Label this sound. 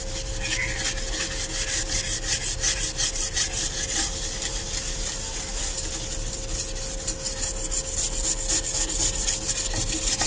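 rubbing brass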